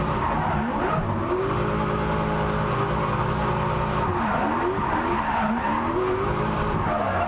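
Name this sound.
car engine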